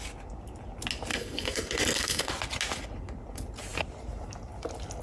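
Thin plastic curry-roux tray crinkling and crackling as the roux blocks are pushed out of it, a burst of about two seconds. A few light knocks follow.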